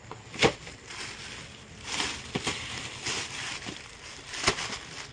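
Clear plastic garment packet crinkling and rustling as a folded suit is pulled out of it and handled, with two sharp knocks, one about half a second in and one near the end.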